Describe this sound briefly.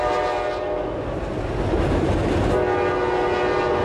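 Norfolk Southern freight locomotive's air horn sounding a series of blasts as the train approaches.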